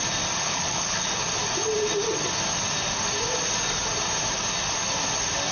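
Steady high hiss, with faint distant voices briefly about two seconds in.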